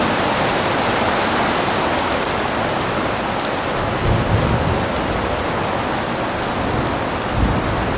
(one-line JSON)
{"title": "Innstraße, Innsbruck, Österreich - Blitz&Donner im Waltherpark", "date": "2017-06-06 16:56:00", "description": "Gewitter, Starkregen, vogelweide, waltherpark, st. Nikolaus, mariahilf, innsbruck, stadtpotentiale 2017, bird lab, mapping waltherpark realities, kulturverein vogelweide", "latitude": "47.27", "longitude": "11.39", "altitude": "576", "timezone": "Europe/Vienna"}